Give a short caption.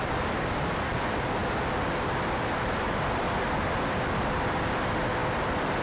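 Steady rushing wind noise on the onboard camera of an E-flite Viper 70 mm electric ducted-fan jet in flight, with a faint steady hum underneath.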